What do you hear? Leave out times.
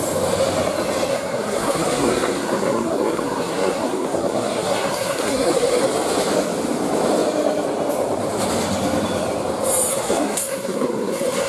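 Long string of autorack freight cars rolling past close by: steady wheel-on-rail noise with a continuous squealing wheel tone and scattered clicks from the wheels.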